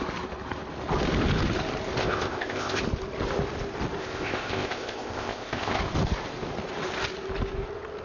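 Wind buffeting the microphone, with leaves and branches rustling and cracking as a climber pushes through cliff-face shrubs, and occasional knocks of hand and gear on rock, the loudest about six seconds in. A steady hum runs underneath.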